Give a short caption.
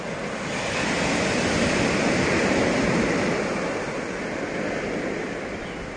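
Sea surf washing over shoreline rocks, with wind.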